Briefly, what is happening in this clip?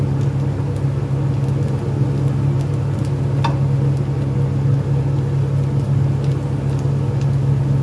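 Chopped onion sizzling in oil in a non-stick frying pan while a spatula stirs it, with a few light clicks of the spatula against the pan. A loud, steady low machine hum runs underneath and is the loudest sound.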